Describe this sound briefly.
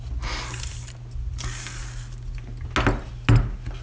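Small metal parts being handled: soft rustling.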